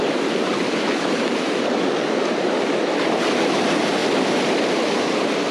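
Sand flea rake dragged through the wash of the surf, a steady rush of water and wet sand through the rake that swells slightly in the middle.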